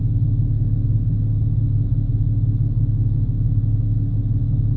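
Toyota FJ Cruiser's V6 idling: a steady, even low rumble.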